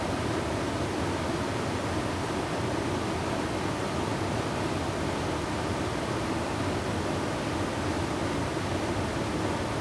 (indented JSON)
{
  "title": "夢谷瀑布, 仁愛鄉南豐村, Nantou County - waterfalls",
  "date": "2016-12-13 10:26:00",
  "description": "Waterfalls\nZoom H2n MS+XY +Sptial Audio",
  "latitude": "24.02",
  "longitude": "121.09",
  "altitude": "831",
  "timezone": "GMT+1"
}